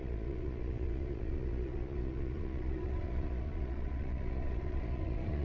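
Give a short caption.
Farm sprayer running as heard from inside its cab: a steady engine rumble with a constant hum.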